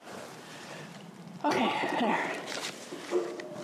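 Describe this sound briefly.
Cordless drill driving wood screws into a wooden shed wall.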